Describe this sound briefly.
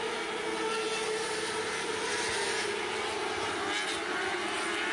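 A pack of 600cc wingless micro sprint cars racing on a dirt oval, their high-revving motorcycle engines blending into a loud, continuous drone of many overlapping pitches.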